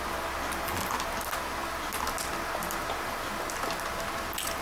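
A person chewing food close to the microphone: irregular soft mouth clicks and wet smacks.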